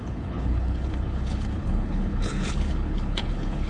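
Low steady rumble of an idling car, heard inside the cabin, with a few short clicks and noisy bursts from eating with chopsticks out of a paper cup.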